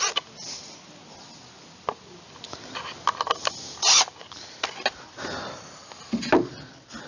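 Clicks, knocks and short noisy bursts of a scrap board being screwed onto a wooden rack with a cordless drill, the loudest bursts at the start and about four seconds in.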